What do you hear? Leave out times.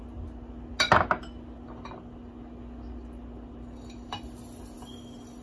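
Small electric spice grinder grinding roasted spice seeds to powder.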